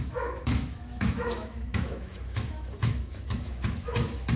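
A basketball dribbled on concrete: a run of about nine hard bounces, roughly two a second and unevenly spaced, each with a short ringing ping from the ball.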